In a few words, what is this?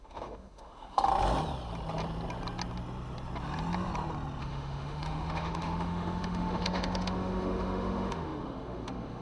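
microlight engine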